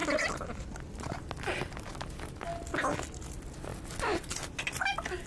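Metal perfume bottles being taken out of a cardboard box and set down on a tiled floor, with cardboard rustling and a few sharp knocks as the bottles touch down, the loudest about two and a half seconds in.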